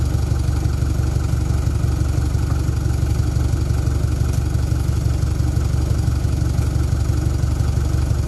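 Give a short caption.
Small flatbed lorry's engine idling steadily in a low drone, with a few sharp knocks as oil palm fruit bunches are thrown into its bed.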